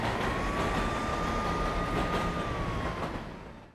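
Street traffic noise with a siren that rises, holds for about two seconds and falls away, the whole thing fading out near the end.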